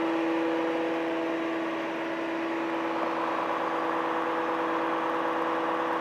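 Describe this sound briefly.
Volvo FM high-reach fire truck's diesel engine running steadily with a steady whine while it powers the hydraulic aerial boom.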